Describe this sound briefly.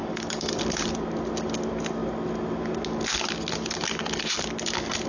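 Foil wrapper of a Pokémon trading-card booster pack crinkling and crackling as it is torn open and handled. The crackles come in dense runs.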